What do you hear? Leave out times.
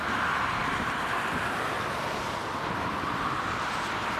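Steady rushing jet noise from the IAE V2500 turbofans of an Airbus A320-232 on final approach, building slowly as the airliner comes closer.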